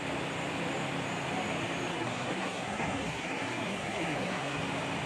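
Steady rushing background noise with a faint low hum, dropping out to silence for a moment twice, a little after the start and near the end, where the clips are cut together.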